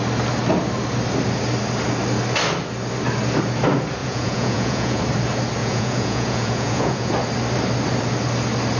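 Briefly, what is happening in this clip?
Steady low hum and hiss of commercial kitchen equipment, with occasional light knocks and clatter from work at the steel prep table.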